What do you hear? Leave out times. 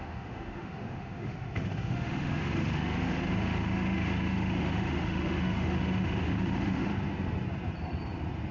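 A small vehicle engine running steadily as it drives along a street, with road noise.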